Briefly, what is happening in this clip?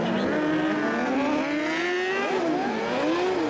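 Several carcross buggies racing on a dirt track, their motorcycle-derived engines revving up and down through the gears. The many engine notes overlap and keep rising and falling in pitch.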